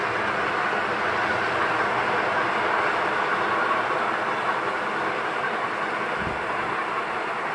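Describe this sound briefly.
A freight train hauled by a DB class 151 electric locomotive running past.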